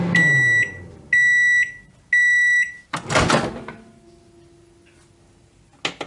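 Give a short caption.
Microwave oven running with a low hum that winds down as the timer hits zero.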